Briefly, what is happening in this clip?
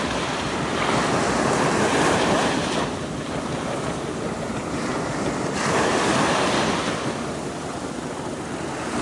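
Sea waves breaking and washing onto a sandy beach.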